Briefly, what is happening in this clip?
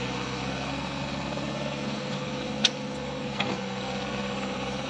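Mini excavator engine running steadily, with about five sharp short knocks scattered through it.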